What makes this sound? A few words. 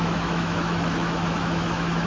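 machine hum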